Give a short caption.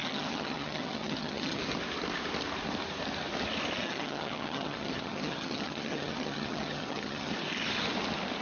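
LEGO Power Functions train motor running and the train's plastic wheels rattling over LEGO track, heard from on board the moving train, with many small clicks from the track joints.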